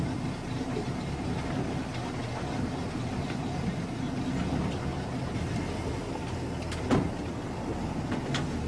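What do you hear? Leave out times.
Boat engine running steadily at low speed, with several sharp knocks and clicks scattered through it.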